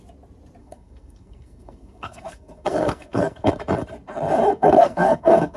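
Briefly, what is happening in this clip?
Hands rubbing and squeezing filled latex balloons in quick repeated strokes, a dense scraping, rubbing sound.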